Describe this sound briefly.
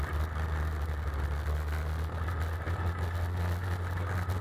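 Small winged sprint-type race car's engine running steadily at low speed, heard close up from the onboard camera: a constant low drone with no big revs or changes in pitch.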